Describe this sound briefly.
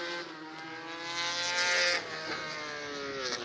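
800cc four-stroke MotoGP racing motorcycle engine running at high revs as the bike passes.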